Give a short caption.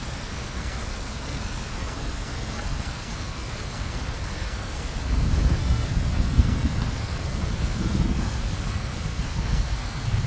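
Steady rainfall hissing, with low rolling thunder rumbling underneath.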